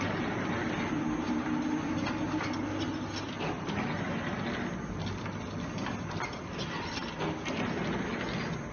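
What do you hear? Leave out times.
CNC galvanized wire hanger making machine running: a steady mechanical clatter with frequent, irregular sharp clicks and clanks as it forms wire into hangers.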